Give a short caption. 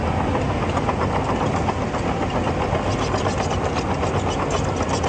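Diesel engine of heavy earthmoving machinery running hard with a steady clatter.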